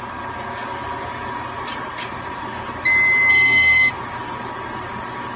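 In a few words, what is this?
heat press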